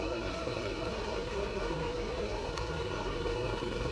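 Suzuki SV650's V-twin engine running steadily, its pitch shifting slightly and rising briefly near the end.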